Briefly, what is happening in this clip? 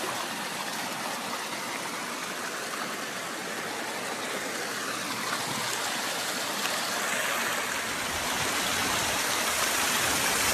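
A small shallow creek running over stones and pebbles.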